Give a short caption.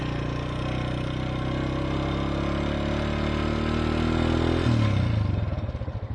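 Motorcycle engine idling with a rapid, even putter.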